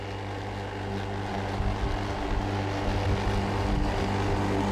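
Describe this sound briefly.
Walk-behind rotary lawn mower converted to a 2.2 kW, 3000 rpm electric motor, buzzing steadily as it cuts grass.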